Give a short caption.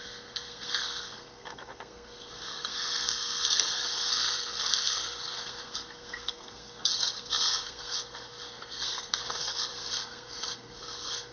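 Paper and paper towel rustling and sliding on a tile countertop as they are handled.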